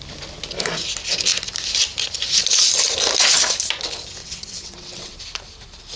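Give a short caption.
Sheets of paper being handled and rustled while drawings are swapped.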